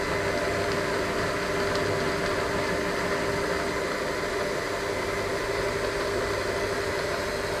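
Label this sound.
hand mixer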